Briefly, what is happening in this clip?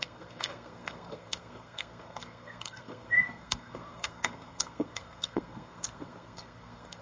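Close-miked eating.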